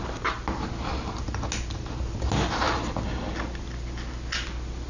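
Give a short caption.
LEGO plates being pressed onto a brick build: a handful of scattered, short plastic clicks and taps.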